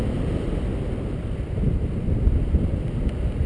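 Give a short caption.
Wind rushing and buffeting over the microphone of a paraglider pilot's camera in flight.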